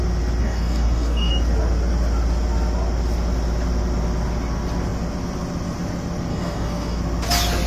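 Mizuma Railway 1000 series electric train running along the line, heard from the driver's cab as a steady low rumble of motors and wheels on the rails. A short burst of hiss comes near the end.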